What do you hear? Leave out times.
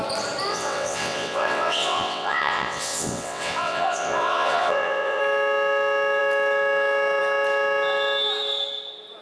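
Basketball game sounds in a gym: a ball dribbling and players' and onlookers' voices.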